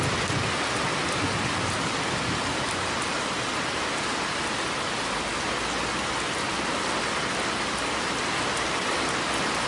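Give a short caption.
Steady rain with two thunder rumbles.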